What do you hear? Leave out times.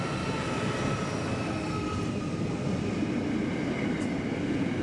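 Freight train passing, its wagons rolling steadily along the rails.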